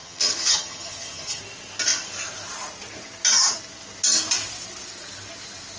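Flat metal spatula scraping and knocking against a metal kadai as marinated chicken is stirred in hot oil, with a steady faint sizzle underneath. Several strokes, the loudest two about three and a half and four and a quarter seconds in.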